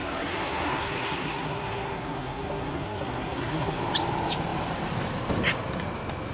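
Steady low rumble of a vehicle engine running and road traffic. A few short clicks come a little past the middle, and a single thump follows about five and a half seconds in.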